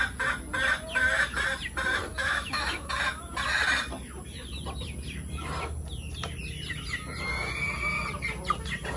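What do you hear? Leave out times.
A flock of chickens clucking and giving short calls while they feed.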